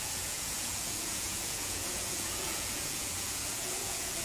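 Steady hiss of room or ventilation noise with a low hum underneath and a faint murmur of voices.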